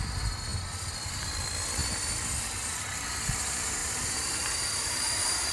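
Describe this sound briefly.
Align 450-size electric RC helicopter in flight: a steady high whine from the motor and spinning rotors that wavers slightly in pitch as it manoeuvres, over wind rumbling on the microphone.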